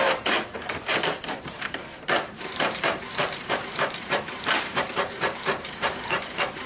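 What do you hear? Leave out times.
Canon MAXIFY GX3020 inkjet printer printing a page.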